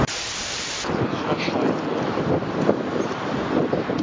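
A burst of even hiss lasting just under a second near the start, then outdoor ambience with wind buffeting the microphone.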